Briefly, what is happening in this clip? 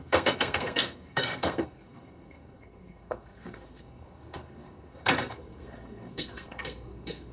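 Small metal frying pans and a ladle clattering and clinking on a gas stove in irregular bursts as crepe batter is ladled and the pans are handled, with a steady high-pitched trill running underneath.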